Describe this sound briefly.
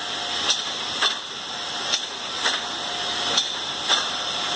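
Lollipop depositing line running.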